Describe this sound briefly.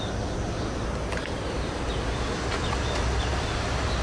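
Wind blowing across the camera's microphone, a steady rushing noise heavy in the low end.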